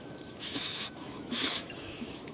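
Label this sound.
noodle slurping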